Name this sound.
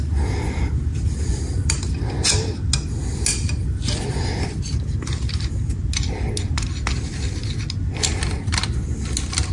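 flaring tool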